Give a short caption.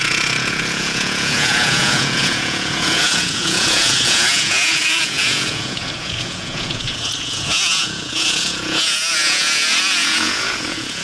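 Onboard sound from a Kawasaki KX450F, a single-cylinder four-stroke motocross bike, ridden hard on a dirt track. The engine revs up and drops back through the gears, with wind rushing over the helmet-mounted microphone.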